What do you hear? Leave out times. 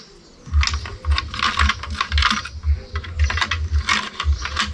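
Irregular light plastic clicks and taps as a repaired tailgate boot lid handle is handled and offered up against the tailgate, over a low rumble that comes and goes.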